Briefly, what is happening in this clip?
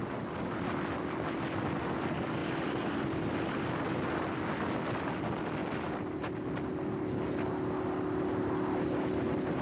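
Motorcycle engine running at a steady speed while riding, one even drone throughout, with wind rushing over the microphone.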